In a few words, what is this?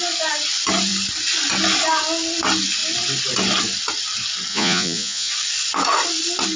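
frying pan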